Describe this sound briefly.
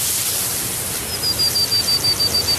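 Outdoor ambience with a steady hiss.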